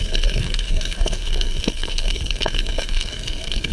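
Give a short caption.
Underwater ambience picked up by a camera in its housing: a steady low rumble of moving water with a hiss, dotted with scattered sharp clicks.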